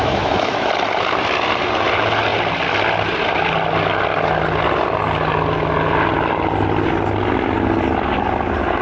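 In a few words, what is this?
warbird aircraft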